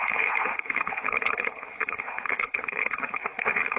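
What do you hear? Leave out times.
Loud, dense rattling and clattering from an action camera carried on a mountain bike descending a rough dirt trail at speed.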